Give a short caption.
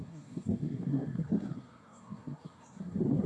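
Footsteps and rustling handling noise as a car's bonnet is released and lifted.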